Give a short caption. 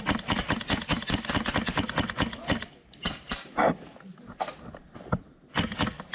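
Airsoft rifle fire.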